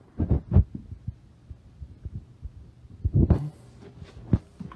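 A few short low thumps a little under half a second in, a brief rustle about three seconds in, and a single sharp click near the end, with quiet between them.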